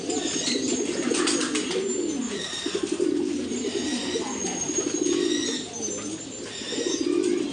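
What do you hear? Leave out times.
Several domestic pigeons cooing, their low coos coming one after another and overlapping.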